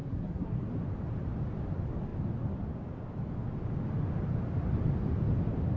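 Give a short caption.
Steady low rumble of a moving car, road and wind noise with no breaks.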